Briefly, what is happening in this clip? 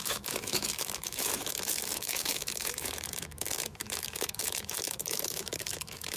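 Clear plastic packaging bag crinkling and crackling as fingers pick at it and pull it open, in a run of quick irregular crackles.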